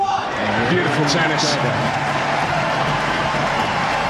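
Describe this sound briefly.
A tennis rally.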